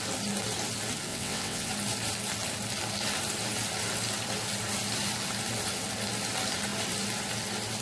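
Onion-cashew paste with ginger-garlic paste sizzling in hot oil and ghee in a nonstick kadai, stirred with a wooden spatula: a steady frying hiss as the masala is fried down. There is a short knock near the end.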